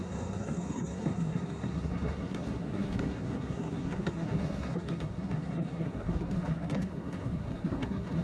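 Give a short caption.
A 7¼-inch-gauge steam locomotive running along the track, heard from its footplate: a steady, loud rumble of the engine and the wheels on the rails.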